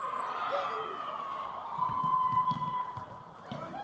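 A sports hall buzzer holds one long, steady tone for about three and a half seconds, dipping slightly in pitch at the start. Thuds of play on the court sound underneath.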